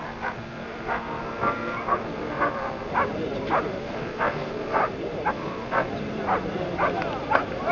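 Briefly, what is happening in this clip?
Greyhounds barking and yelping excitedly in a run of short, sharp calls.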